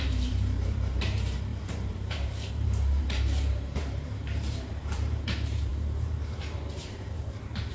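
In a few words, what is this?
footsteps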